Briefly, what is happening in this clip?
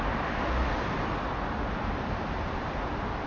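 City road traffic.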